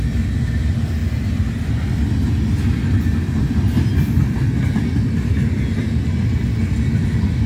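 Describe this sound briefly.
A GE ES44AC diesel-electric locomotive passing close.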